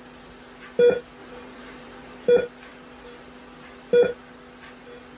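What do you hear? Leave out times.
Hospital heart monitor beeping with each heartbeat.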